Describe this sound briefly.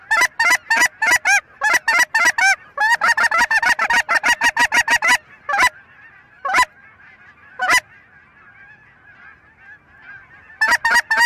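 Geese honking: loud, rapid honks close by over the steady chatter of a large flock.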